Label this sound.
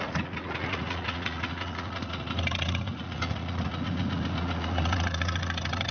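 tractor engine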